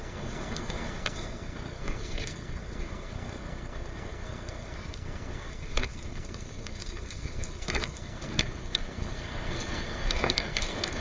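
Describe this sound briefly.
Mountain bike riding down a rough dirt and rock trail: a steady low rumble of tyres and wind on the microphone.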